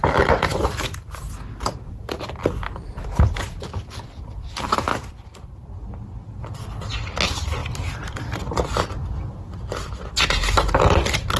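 Pages of a hardcover photo book being turned by hand: short paper rustles and flaps, a few spread out, with the loudest cluster near the end.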